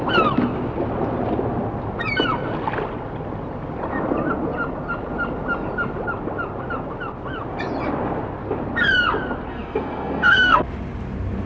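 Birds calling: loud, short falling cries, and a quick run of about five repeated notes a second, over a steady rushing noise. The calls and the noise cut off abruptly about a second before the end, leaving a low hum.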